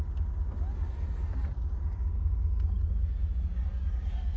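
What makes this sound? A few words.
car engine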